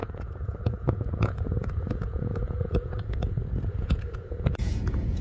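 Low rumble of wind on the microphone, with scattered light clicks and crackles.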